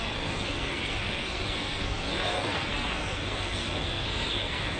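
A flock of small birds chirping and twittering in a continuous chorus, over a steady low background rumble.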